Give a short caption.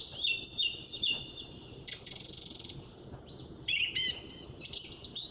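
House finches singing: a steady run of high, warbled, twittering phrases, one after another with short gaps.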